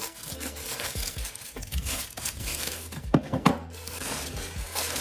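Plastic Amazon Prime poly mailer being cut with scissors and pulled open: crinkling and rustling of the plastic throughout, with a couple of sharp clicks a little past three seconds in.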